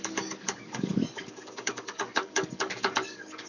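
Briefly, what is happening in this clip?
Kitchen knife tapping on a wooden cutting board while slicing shallots and chillies.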